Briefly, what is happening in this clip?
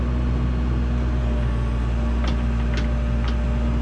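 Backhoe engine running at a steady, unchanging speed, with a few short metallic clinks and knocks over it.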